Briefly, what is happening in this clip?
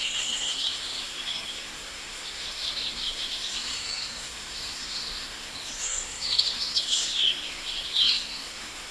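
Several songbirds singing and calling over a steady background hiss.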